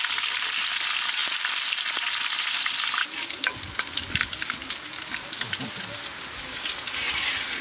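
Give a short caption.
Green chillies deep-frying in hot oil in a large wok: a steady sizzle full of crackles, as a perforated metal skimmer stirs and gathers them in the oil.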